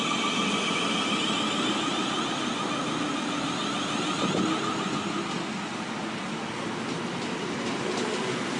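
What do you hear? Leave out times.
Class 450 Siemens Desiro electric multiple unit pulling away, its electric traction motors whining over a steady rumble of wheels on the rails.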